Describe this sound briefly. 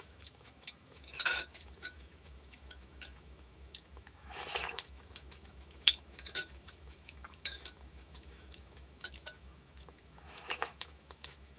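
Close-up eating sounds of noodle soup: a metal spoon clinking against a ceramic clay pot in scattered clicks, with about five short slurps of broth and noodles and soft chewing in between.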